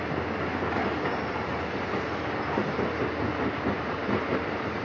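Tata Hitachi excavator at work, its diesel engine and machinery running steadily with small knocks here and there.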